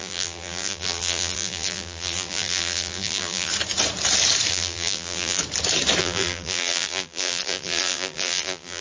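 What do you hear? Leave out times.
Hands squeezing and kneading slime, making rapid, irregular crackling and popping clicks as air pockets and foam beads in the slime are pressed.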